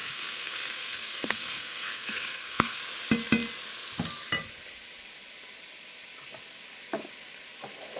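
Chunks of pork sizzling in hot oil in an enameled Dutch oven while being tossed with a wooden spoon, with scattered knocks of the spoon against the pot. About halfway through, the stirring stops and the sizzle drops to a quieter steady hiss with an occasional pop.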